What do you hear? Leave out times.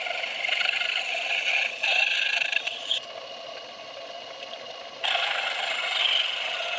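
Small DC-motor mini saw from a mini grinder set running and cutting through the plastic bodies of disposable gas lighters: a dense grinding hiss over a steady motor hum, broken off several times.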